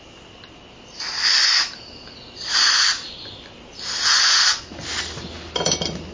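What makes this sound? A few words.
compressed air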